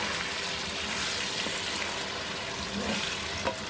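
Vegetables sizzling in hot oil in a non-stick wok while a wooden spatula stirs them, with a few light scrapes and knocks of the spatula against the pan.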